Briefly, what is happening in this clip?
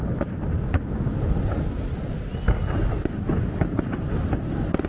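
Fireworks going off in rapid succession: a continuous low rumble of shell bursts with many sharp cracks and bangs on top.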